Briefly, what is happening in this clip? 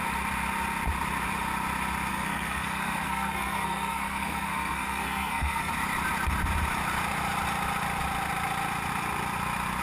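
Go-kart engine heard from on board, running steadily at speed.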